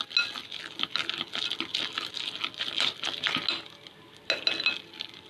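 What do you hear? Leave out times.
Thick urad dal batter being beaten by hand in a bowl.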